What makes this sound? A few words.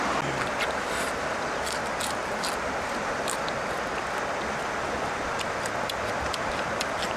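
ambient noise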